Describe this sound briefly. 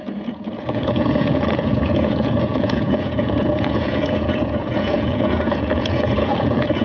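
Mountain bike rattling and knocking over a rough, muddy track, with wind buffeting the camera microphone.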